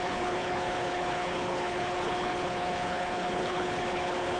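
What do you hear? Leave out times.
Model airplane's O.S. .40 glow engine running in flight, heard close up through a small camera mounted on the airframe, a steady buzz over rushing noise.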